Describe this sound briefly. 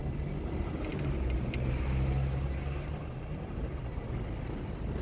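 Hong Kong double-decker tram running along its street tracks: a steady low rumble heard from the upper deck.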